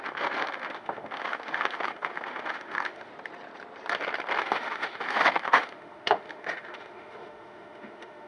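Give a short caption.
Small clear plastic zip bag crinkling in three bursts as it is handled and opened and the wire saw is pulled out. A couple of sharp clicks follow.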